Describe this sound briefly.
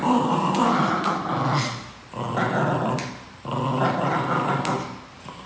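Pinschers growling while playing tug-of-war over a stuffed toy: long rough growls in several stretches, broken by short pauses.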